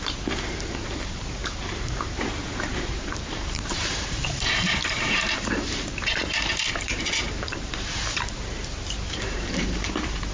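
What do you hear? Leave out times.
Dark chocolate M&M's being crunched and chewed, with small clicks of the hard-shelled candies against a wooden tabletop as they are picked up by hand.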